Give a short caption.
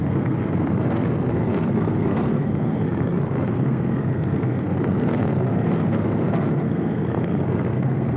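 Saturn V first stage's five F-1 rocket engines firing at launch.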